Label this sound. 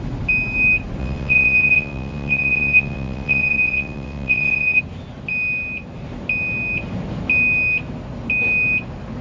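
reversing alarm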